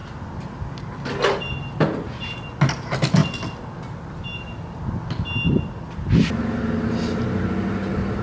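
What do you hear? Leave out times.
Gas station fuel dispenser in use: short high beeps and several clicks and knocks as the pump is set up and the nozzle is handled.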